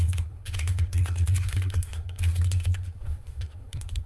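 Rapid typing on a computer keyboard, with a dense run of keystrokes that thins to a few separate key clicks near the end, over a steady low hum.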